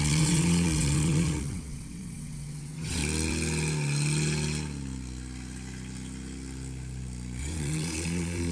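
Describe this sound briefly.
Engine of a homemade cage buggy revving in repeated surges as it is driven in circles on dirt.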